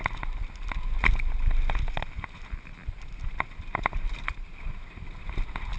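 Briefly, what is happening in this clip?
Mountain bike clattering down a rough dirt trail, with frequent sharp knocks from bumps and wind buffeting the camera microphone.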